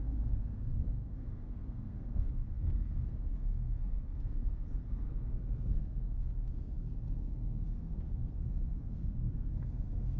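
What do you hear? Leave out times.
Steady low rumble of a car driving, engine and road noise.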